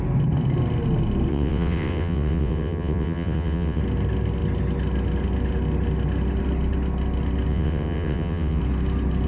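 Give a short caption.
Cabin sound of a Class 172 diesel multiple unit coming to a stand.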